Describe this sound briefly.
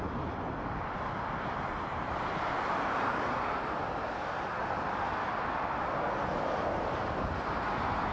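Steady road traffic on a dual carriageway: a Volvo FH lorry and cars passing with a continuous rumble of tyres and engines.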